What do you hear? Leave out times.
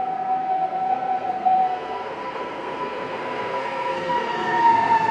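NSB Type 72 electric multiple unit pulling into an underground station and braking to a stop. A set of whines falls slowly in pitch as the train slows.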